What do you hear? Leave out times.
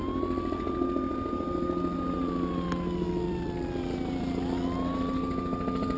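Emergency vehicle siren in wail mode: a tone that sweeps up quickly, holds briefly.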